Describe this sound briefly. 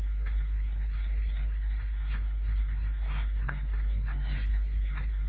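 Wild boars feeding: irregular short crunching and crackling as they chew and root in the snow, with no calls. A steady low hum runs underneath.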